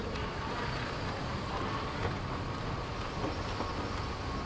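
Steady low rumble of an underground MRT metro station, with a train-like running noise.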